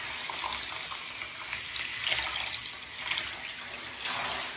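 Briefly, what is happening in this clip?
Water spraying from a handheld shower head into a bathtub, the hiss swelling and dipping as the spray moves. A few sharp knocks.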